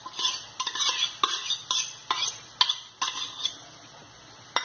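A metal spoon scooping margarine, scraping and clinking against a small metal bowl and the plastic mixing bowl in quick irregular strokes. The strokes ease off for about a second near the end, then one sharp clink.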